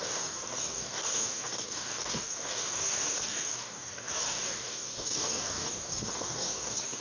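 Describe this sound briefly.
Vacuum cleaner running with its bare metal wand sucking up a pile of lint, confetti and small plastic bits from carpet, with a constant crunching rattle of debris hitting the tube.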